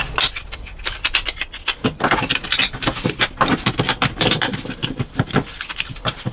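Plastic parts of a car accelerator pedal being handled and fitted back together by hand: a scatter of small, irregular clicks and taps of plastic on plastic.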